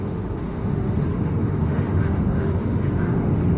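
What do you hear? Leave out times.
Boeing 737 passenger-cabin noise while taxiing: the engines run at idle with a steady low hum and airflow hiss.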